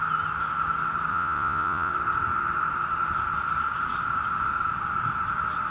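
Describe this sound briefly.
Steady shrill chorus of countless 17-year periodical cicadas (the northern Illinois brood, Brood XIII) singing together, an unbroken high drone that does not rise or fall.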